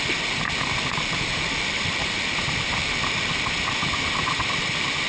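Steady rush of a waterfall pouring into a plunge pool, with two short sharp clicks about half a second in.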